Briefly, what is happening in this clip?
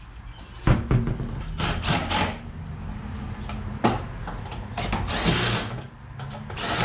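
Cordless power drill run in several short bursts, spinning lug nuts on as a car's front wheel is mounted.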